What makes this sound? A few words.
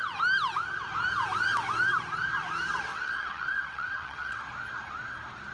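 siren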